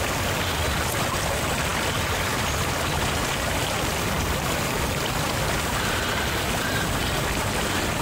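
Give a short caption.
Steady outdoor ambience of a meadow by a forest: an even rushing noise like running water.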